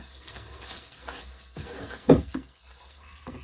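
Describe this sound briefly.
Cardboard box being opened and unpacked: flaps and a cardboard insert scraping and rustling, and plastic wrap crinkling, with scattered knocks.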